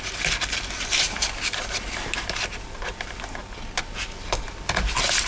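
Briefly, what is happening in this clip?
Small plastic clicks and rustling as the airbag wiring connectors are handled and connected.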